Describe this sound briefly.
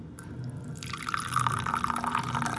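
Coffee pouring into a cup.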